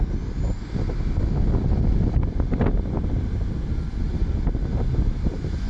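Class 150 Sprinter diesel multiple unit moving along the platform past the listener: a steady low diesel rumble and wheel noise, with a few sharp clicks in the middle.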